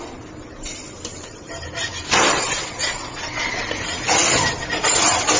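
Metal spatula clinking and scraping against a flat tawa while the egg-and-chapati omelette is cut and turned: quiet at first, then a handful of sharp clinks from about two and a half seconds in.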